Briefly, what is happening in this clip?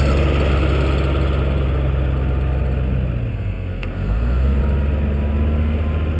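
Diesel engines running: a steady low drone from the idling Duramax pickup and the Massey Ferguson 1547 compact tractor.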